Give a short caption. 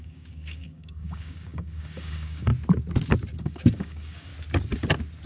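Jet ski engine idling with a steady low hum, with knocks and clicks of fishing rod and gear handling.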